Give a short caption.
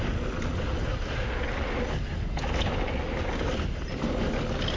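Wind rushing over the microphone of a mountain bike descending a dirt trail, with the tyres running over the ground, in a continuous loud rush with brief dips.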